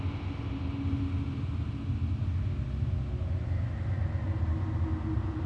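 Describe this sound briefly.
A steady low rumble with a few faint held tones above it.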